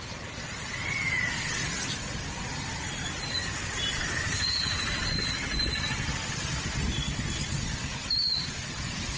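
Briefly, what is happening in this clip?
A motorcycle ridden through shallow floodwater.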